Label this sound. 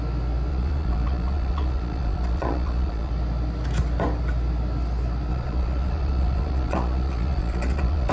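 woodworking tools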